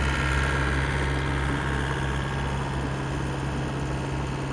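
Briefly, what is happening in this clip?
Bobcat E63 compact excavator's diesel engine running at a steady idle.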